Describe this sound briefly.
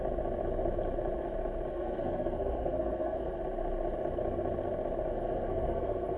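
A fishing boat's engine running steadily, heard underwater through a GoPro's waterproof housing as a muffled, even drone with a few faint clicks.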